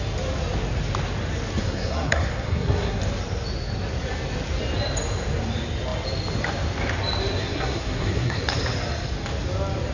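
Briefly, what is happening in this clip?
Table tennis balls being hit on bats and bouncing on tables in a large hall: sharp clicks at irregular intervals, over a background murmur of voices.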